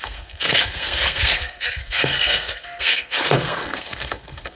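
Footsteps in snow and rummaging as things are shifted about, with two sharp knocks, the second about three and a half seconds in and the loudest.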